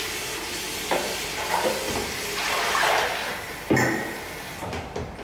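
Tap water splashing into a pink plastic cat litter tray as it is rinsed in a sink, with hollow knocks of the plastic tray against the basin, the loudest about three and a half seconds in. The water hiss fades out near the end.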